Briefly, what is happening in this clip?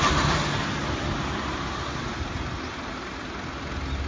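Road traffic: cars going by.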